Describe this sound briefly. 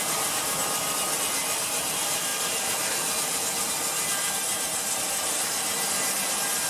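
Steam-powered sawmill running: line-shaft pulleys and flat belts turning, driven by a one-cylinder steam engine.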